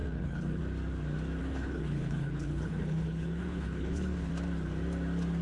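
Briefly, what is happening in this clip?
Polaris RZR Turbo S side-by-side's engine running at low revs while crawling over rocks, its note rising and falling over and over with the throttle.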